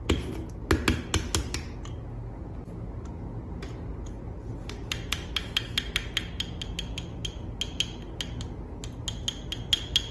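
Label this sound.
spoon stirring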